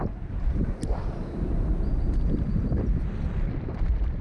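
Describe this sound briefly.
Wind buffeting the microphone of a camera riding on a mountain bike at speed down a dirt downhill trail, with steady knobby-tyre rumble and frequent knocks and rattles from the bike over bumps.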